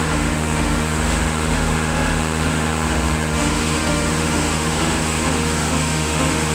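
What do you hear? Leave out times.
Engine of a Yamaha YFZ quad with a swapped-in Kawasaki Z650 engine held at high revs at a steady, unchanging pitch during a burnout, rear tyres spinning on the road.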